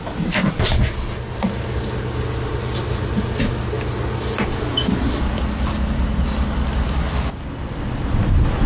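Knocks and clunks of things being moved about while someone rummages in a pickup truck's bed, over a steady low hum. The loudest knock comes about half a second in, and there is louder noise near the end.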